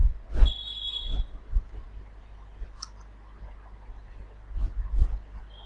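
Scattered clicks and knocks from computer mouse and keyboard use, a few with a low thud. A brief high-pitched tone sounds about a second in and again near the end.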